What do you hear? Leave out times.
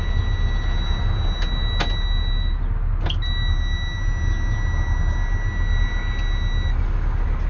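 A truck cab's low-air-pressure warning buzzer sounds a steady high tone while the brake air system sits empty and waiting to build pressure.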